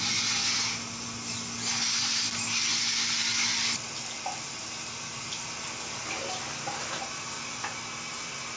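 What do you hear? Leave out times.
Shower spray running.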